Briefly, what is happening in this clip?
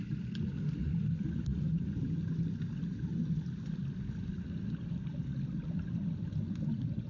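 Steady, muffled low rumble of water heard with the microphone underwater in a swimming pool.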